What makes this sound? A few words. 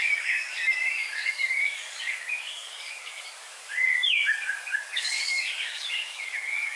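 bird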